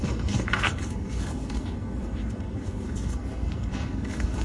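Low steady room hum with faint handling of paper craft pieces, including a brief rustle just under a second in.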